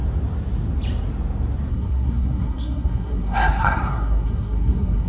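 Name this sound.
animal call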